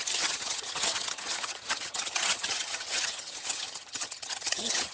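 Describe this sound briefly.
Clear cellophane gift bag crinkling and rustling as it is handled and opened: a continuous crackly rustle full of sharp crinkles.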